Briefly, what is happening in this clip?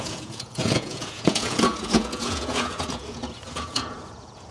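Steel drums of a barrel-in-barrel biochar retort clanking and scraping as the inner barrel is lifted out of the outer drum and set down, and its metal tray is lifted off.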